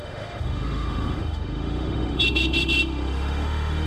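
Motorcycle engine running, its rumble rising suddenly about half a second in as the bike pulls away, then holding steady. A high-pitched horn gives four quick beeps about two and a half seconds in.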